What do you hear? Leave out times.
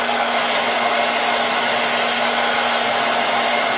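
Handheld blow dryer switched on and running steadily on one speed, a constant rush of air over a fixed motor hum, drying freshly applied paste.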